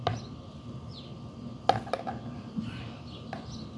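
Scattered light clicks and taps of metal tweezers against a plastic bowl while picking up tomato seeds, the loudest a little under two seconds in. Faint bird chirps can be heard in the background.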